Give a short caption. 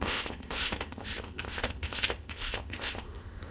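A hand-held trigger spray bottle misting the plate of vegetables and greens.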